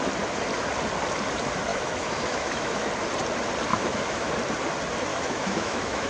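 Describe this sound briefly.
Shallow, fast river rushing steadily over rocks and stones.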